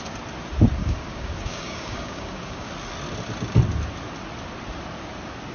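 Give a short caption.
Steady rush of river water and wind around a boat.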